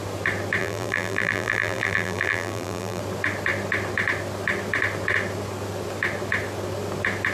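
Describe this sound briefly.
Smartphone on-screen keyboard clicking as someone types a message, in quick runs of taps with short pauses between, over a low steady hum.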